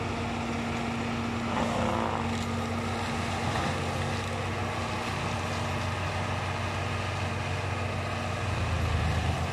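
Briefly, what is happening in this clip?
John Deere 6190R tractor's six-cylinder diesel running steadily under load, powering a rear FAE hammer forestry mulcher shredding brush.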